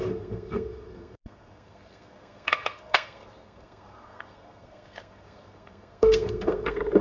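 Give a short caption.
Handling noise from 3D-printed plastic parts being fitted together and slid into place.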